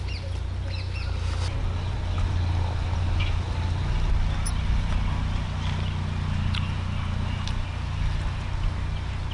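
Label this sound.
bird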